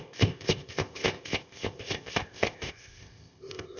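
A deck of cards shuffled by hand: a quick, even run of soft card slaps, about three or four a second, that stops about three seconds in.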